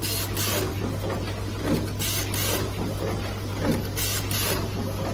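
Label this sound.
crimping machine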